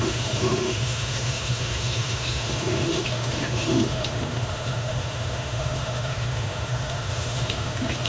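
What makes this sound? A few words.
water tap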